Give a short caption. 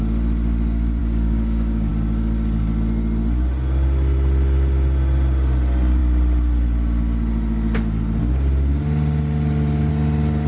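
Honda S2000's four-cylinder engine running at low revs while the car creeps slowly.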